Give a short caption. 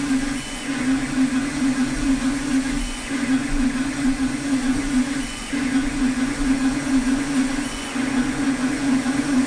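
Creality K1C 3D printer printing at high speed. Its motors hum and warble, shifting pitch constantly as the printhead darts back and forth, over a steady hiss.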